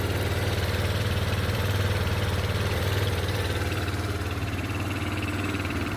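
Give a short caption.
Keeway 250 ATV engine idling steadily.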